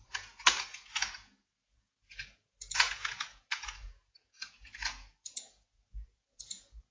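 Computer keyboard typing in short runs of key clicks, with brief pauses between them.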